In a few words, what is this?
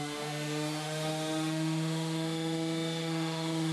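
orbital sander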